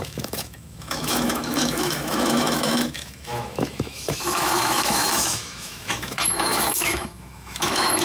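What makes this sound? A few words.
hand tool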